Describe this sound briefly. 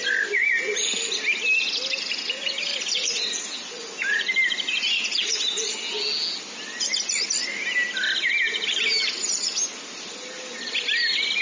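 Kayak paddling.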